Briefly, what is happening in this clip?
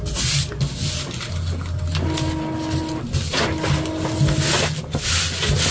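Cloth rustling and brushing as hands fold, smooth and shift a large piece of cotton fabric on a cutting mat, in a string of short handling noises.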